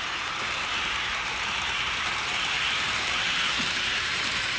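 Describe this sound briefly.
Fleischmann H0-scale DB class 221 diesel locomotive model running with a train of passenger coaches.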